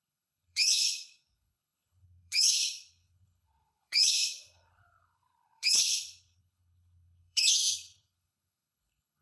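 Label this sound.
lovebird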